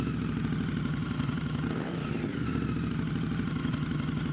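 Indian Scout Bobber's liquid-cooled V-twin idling steadily through its twin exhausts.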